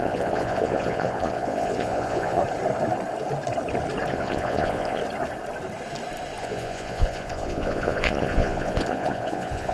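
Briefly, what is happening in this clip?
Muffled underwater rush, as heard through a camera's waterproof housing, with the bubbling of scuba divers' exhaled air from their regulators.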